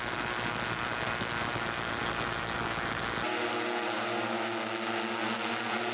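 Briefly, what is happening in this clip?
Tarot T960 hexacopter's six electric motors and propellers humming steadily in flight.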